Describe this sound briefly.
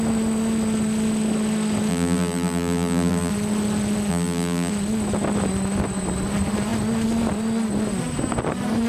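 Electric motors and propellers of a TBS FPV quadcopter, heard from the camera on board: a steady, loud propeller hum with wind buffeting.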